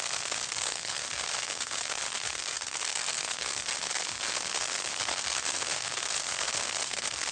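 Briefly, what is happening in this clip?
Firework ground fountains burning with a steady spraying hiss and crackle.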